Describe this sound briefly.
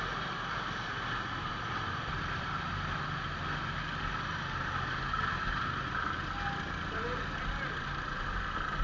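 Steady low drone of idling engines, motorcycles and the ferry.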